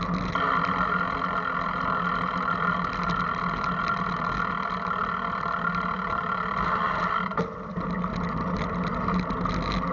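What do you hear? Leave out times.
Riding noise picked up by a camera mounted on a moving bicycle: a steady hum with frequent small clicks and rattles from bumps in the path.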